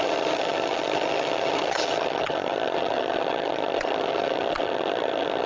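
Steady hum and hiss of running aquarium equipment, with four sharp clicks about one and a half, two, three and a half and four and a half seconds in.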